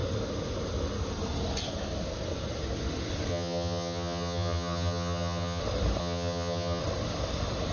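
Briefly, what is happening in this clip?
Gas pump at a filling station running.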